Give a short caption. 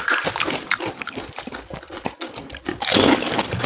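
Close-up mouth sounds of panipuri being eaten: crisp, hollow puris crunching as they are bitten and chewed, with wet slurping of the spiced pani water. The sounds come in irregular bursts.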